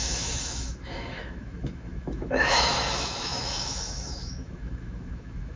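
A woman breathing out audibly, twice. One breath ends about half a second in; another starts about two seconds in and fades over about two seconds.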